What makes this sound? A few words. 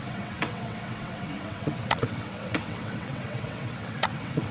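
mouse click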